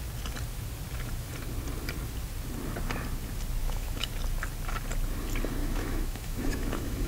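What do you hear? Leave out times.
Chewing gum chewed slowly, close to the microphone, with soft repeated chomps and small wet mouth clicks.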